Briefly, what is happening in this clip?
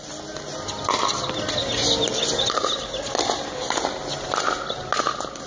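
Pickleball paddles hitting a hard plastic ball during a doubles rally.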